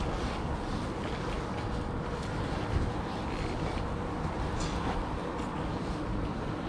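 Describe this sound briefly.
Boots and hands knocking and clanking now and then on the steel ladder rungs of a tower crane's lattice mast during a climb down, over a steady low rumble.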